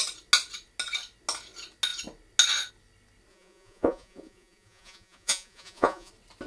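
Metal spoon clinking and scraping against a small bowl as tomato paste is scraped out of it, about seven quick clinks in the first three seconds. A few separate, duller knocks follow in the second half.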